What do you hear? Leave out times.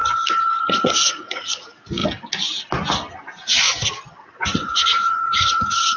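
Clicks, knocks and rustling from a webcam being handled and repositioned close to its microphone.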